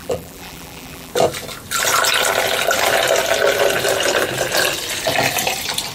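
Amber liquid poured in a steady stream from one drinking glass into another, starting a little over one and a half seconds in and lasting about four and a half seconds. Before the pour there are two light knocks.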